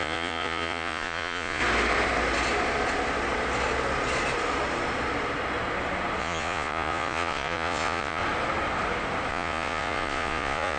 Binckhorst Mapping Project: Komeetweg. 12-02-2011/16:15h - Binckhorst Mapping Project: Komeetweg
Binckhorst Mapping Project: Komeetweg
2 December, 16:15